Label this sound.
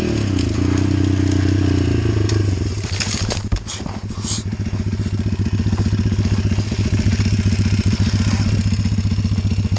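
motorcycle engine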